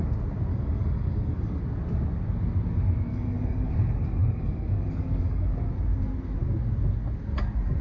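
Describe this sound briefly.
Steady low rumble of wind buffeting the onboard camera microphone as the SlingShot ride capsule bounces and spins in the open air.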